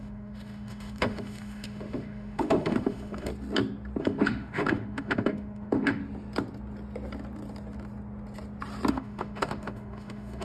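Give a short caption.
Plastic clicks and knocks of a diode laser hair-removal handpiece being handled and fitted into its holder on the machine's front panel.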